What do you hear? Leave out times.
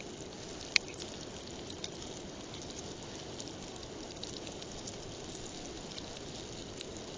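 Grayling fish cutlets sizzling and crackling in oil in a frying pan over a small camp stove.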